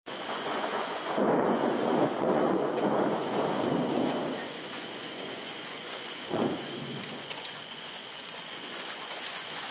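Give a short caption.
Supercell thunderstorm with heavy rain.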